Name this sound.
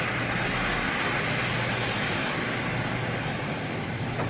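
ambient noise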